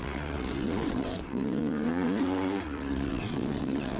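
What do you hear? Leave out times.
Yamaha YZ250 two-stroke dirt bike engine heard from the rider's helmet, its revs climbing and falling over and over as the throttle is worked through a rough, rutted trail.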